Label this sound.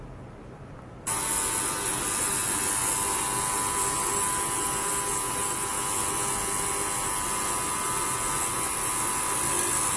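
ultrasonic cleaner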